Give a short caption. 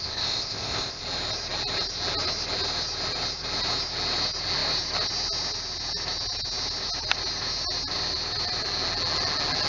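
Shrill, steady insect buzzing, like a cicada chorus in the trees, with a fast pulsing texture.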